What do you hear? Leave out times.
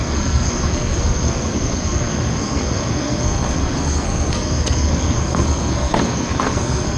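A steady high chirring of crickets or other night insects.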